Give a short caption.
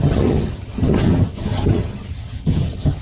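Cardboard box and foam packing being handled: rustling and scraping.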